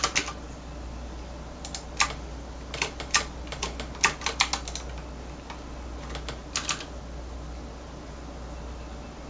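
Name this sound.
keyboard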